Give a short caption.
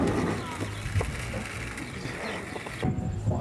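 Skateboard wheels rolling over asphalt.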